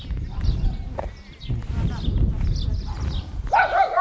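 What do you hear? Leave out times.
A dog barking.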